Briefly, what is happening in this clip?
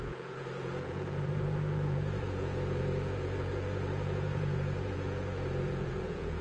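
Mitsubishi Lancer Evo X's built 2.4-litre 4B11T turbocharged four-cylinder running at idle.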